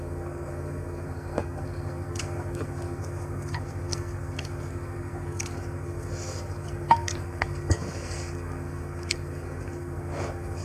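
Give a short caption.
Close-miked chewing of instant noodles and meatballs, with scattered short wet clicks and smacks, a few of them louder, over a steady low hum.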